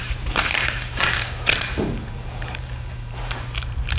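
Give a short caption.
Smoothing paddle being pushed across freshly poured self-leveling urethane-modified cement while spiked shoes step through the wet layer: faint, irregular crackling and scraping swishes over a steady low hum.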